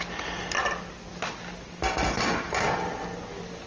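Light metallic clicks and clatter as a propane tank-top radiant heater head, with its wire guard and reflector, is handled and laid down on a wooden table: a few scattered knocks, the loudest cluster about two to three seconds in.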